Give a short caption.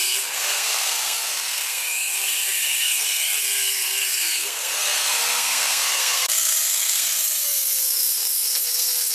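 Angle grinder with a flap disc grinding steel welds.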